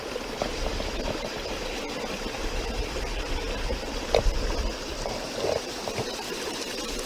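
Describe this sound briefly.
Small woodland stream running, water splashing and gurgling as it spills over a fallen log in a little cascade.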